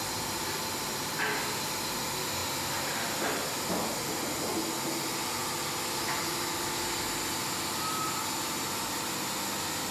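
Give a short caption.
Wood-Mizer WM3500 band sawmill running with a steady mechanical hum and hiss.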